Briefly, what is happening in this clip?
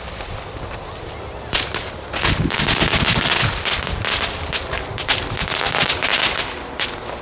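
A heap of category 1 firecrackers and crackling balls going off together, set off by one lit fuse.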